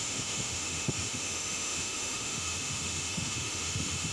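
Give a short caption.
CNC turning centre rough-turning the outside diameter of a spinning workpiece under flood coolant: a steady machine run with a high whine from the spindle and cut over a rough low rumble, unbroken throughout.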